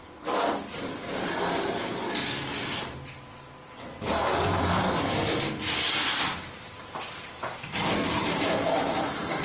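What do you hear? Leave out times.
Fabric greenhouse shade blind being handled and drawn along its roof wires.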